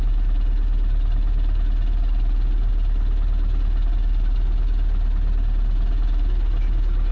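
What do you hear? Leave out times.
Small wooden fishing boat's inboard engine running steadily at low revs, a loud low drone.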